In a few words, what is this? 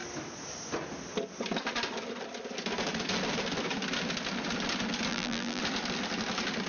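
plastic shredder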